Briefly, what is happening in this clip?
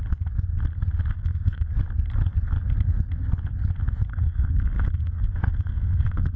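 Mountain bike rolling over a bumpy grass singletrack, heard through a bike-mounted action camera: a steady low rumble with constant rattling and clicking from the bike and mount.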